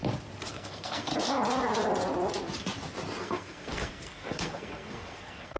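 A kitten growling for about a second while it guards a sausage it has taken, with a few sharp knocks around it.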